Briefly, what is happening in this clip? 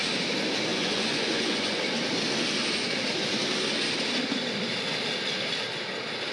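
Intermodal freight train of container and swap-body wagons passing: steady noise of wheels on rail.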